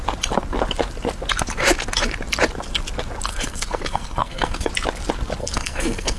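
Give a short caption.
A person eating close to a clip-on microphone: many crisp bites and crunches with chewing, in quick irregular clicks throughout.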